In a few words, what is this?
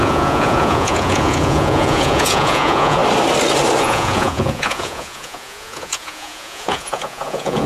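car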